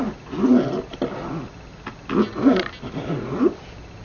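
Rubber soles of a pair of canvas Vans sneakers rubbed against each other, squeaking in short gliding up-and-down squeals, in two bouts with a pause between.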